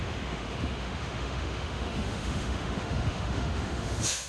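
Busy city-street traffic noise: a steady rumble of passing cars and buses, with a brief high hiss near the end.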